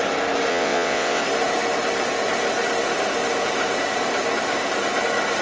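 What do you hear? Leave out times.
CNC-converted wood lathe spinning a wooden spindle, with a motor-driven rotary cutter making passes along it: a steady motor whine, broken by spells of harsh rasping as the cutter bites into the wood.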